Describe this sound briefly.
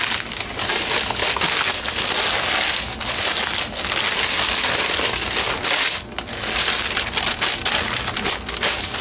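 Packing paper crinkling and crumpling continuously as it is handled, with only brief pauses.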